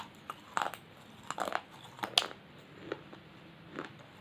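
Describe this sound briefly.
A person biting and chewing pieces of baked clay close to the microphone: irregular dry crunches, with a handful of louder bites among them.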